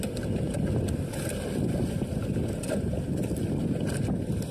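Wind buffeting the microphone on a small boat at sea, a rough low rumble with no steady engine tone, broken by a few short knocks from handling.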